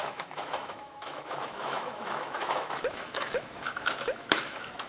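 Whole oysters in their shells clattering and clicking against one another and the metal grill grate as they are piled onto it. Several sharper knocks near the end as tongs shift the shells.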